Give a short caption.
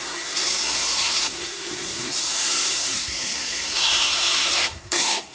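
Circular saw starting up and running through wet wooden decking.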